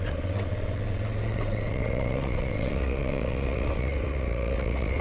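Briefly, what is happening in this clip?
2017 Honda Africa Twin's parallel-twin engine running steadily under way on a rough dirt track, with road and wind noise.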